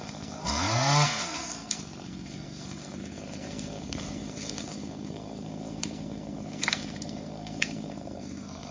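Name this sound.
pole saw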